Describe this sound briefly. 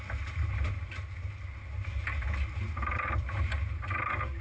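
Sportfishing boat on the water: a steady low rumble.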